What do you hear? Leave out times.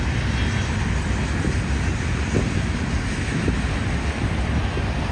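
A freight train of boxcars, a tank car and hoppers rolling past close by. Its steel wheels make a steady, loud rumble on the rails, with a few brief clanks now and then.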